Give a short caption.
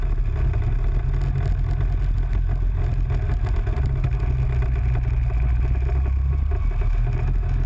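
Off-road vehicle engine running steadily at speed on a dirt road, heard as a loud, constant low rumble mixed with wind on the microphone.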